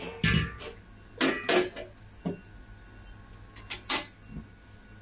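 Metal cookware being knocked and set down on a gas stove, several separate clanks and thuds. About four seconds in come a pair of sharp clicks as the burner knob is turned to light the gas.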